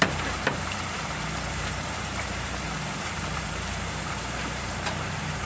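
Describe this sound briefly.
Steady machinery hum with a constant high whine, broken by a few sharp knocks of tuna and tools against a metal fish bin.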